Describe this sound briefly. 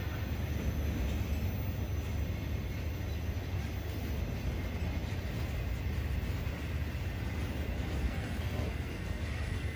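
Intermodal freight train cars loaded with highway trailers rolling past: a steady low rumble of wheels on rail.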